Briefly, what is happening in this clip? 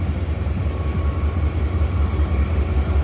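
A passenger express train running past on the adjacent track: coaches rolling by with a steady rumble and wheels clicking sharply over the rail joints. Under it, a diesel engine idles with a steady low throb.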